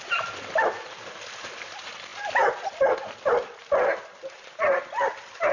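Pack of hunting beagles baying in full cry on a chase: a few single calls at first, then a quick run of overlapping bays about two a second from about two and a half seconds in.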